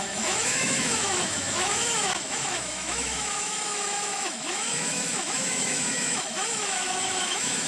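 Electric drill spinning a homemade valve-lapping tool, an old Bullet valve faced with emery paper, against a worn, unevenly seated valve seat in a Royal Enfield Bullet cylinder head. The motor whine rises and falls in pitch several times as the speed changes, over a steady high hiss of the abrasive grinding the seat to restore its seal against compression leakage.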